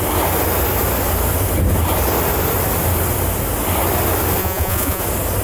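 Concept2 air rowing machine's fan flywheel whooshing hard, swelling with each stroke about every 1.7 to 1.9 seconds at a fast rate of about 34 to 35 strokes a minute. There is a short thump about two seconds in.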